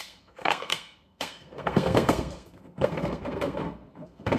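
Hard plastic Milwaukee Packout crate being shifted and handled on a stack of Packout boxes: a series of knocks, scrapes and thunks of plastic on plastic, four separate bouts. A cordless drill's whine cuts off right at the start.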